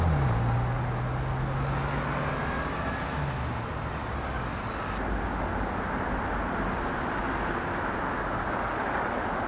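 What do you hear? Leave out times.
Steady city street traffic.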